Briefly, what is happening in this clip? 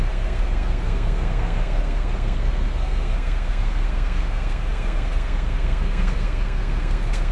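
Steady low rumble of a bus's idling diesel engine heard from inside the cabin.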